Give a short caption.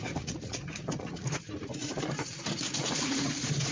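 Black steel mesh document tray being handled during assembly: light metal clicks, taps and scraping as the mesh trays are slid and seated onto the tubular frame.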